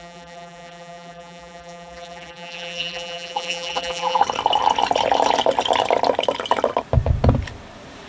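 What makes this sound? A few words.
pouring coffee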